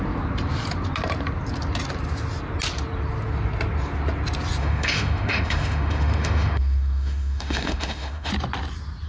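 Scattered sharp clicks and light knocks over a low steady rumble, the sharpest click about two and a half seconds in.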